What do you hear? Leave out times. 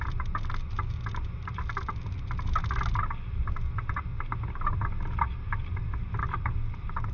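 Low rumble of wind and tyre-road noise picked up by a camera mounted on the outside of a moving car.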